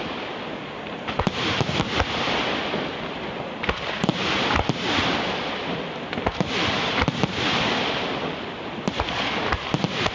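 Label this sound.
fireworks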